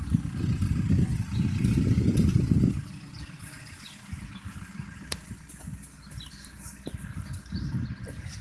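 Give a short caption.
Wind rumbling on a phone's microphone outdoors.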